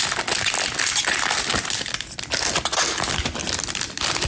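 The wrapper of a trading-card pack crinkling and tearing as it is ripped open by hand, a dense run of sharp crackles.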